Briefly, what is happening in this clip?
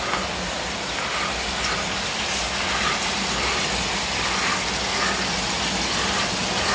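Koi pond waterfall trickling steadily, over a low steady hum.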